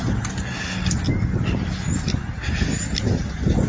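City street traffic: a low, uneven rumble of passing vehicles, with a few faint, short high chirps.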